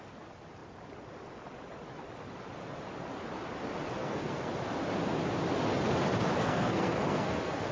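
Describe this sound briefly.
Ocean surf breaking and washing up a sandy beach, rising and falling in slow swells.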